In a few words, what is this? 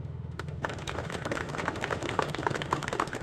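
applause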